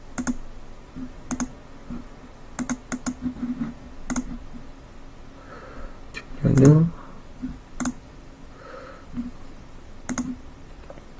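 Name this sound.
computer mouse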